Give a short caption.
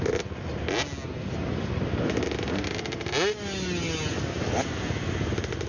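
Motocross bike engines running in the pits, with revs that rise and fall.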